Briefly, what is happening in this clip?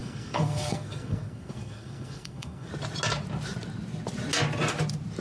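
Dishes and cutlery clinking and clattering irregularly.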